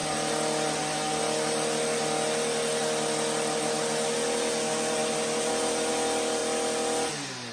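Stihl two-stroke string trimmer engine running at a steady pitch, the engine revving freely now that its carbon-clogged spark arrestor screen has been cleaned. About seven seconds in, the revs fall away and it gets quieter.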